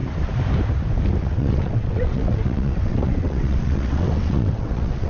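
Strong wind buffeting the microphone as a steady loud rumble, over the wash of breaking surf at the water's edge; the wind is raising choppy waves.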